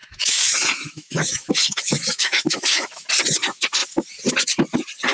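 Compressed-air paint spray gun spraying primer in short, uneven hissing bursts as the trigger is worked.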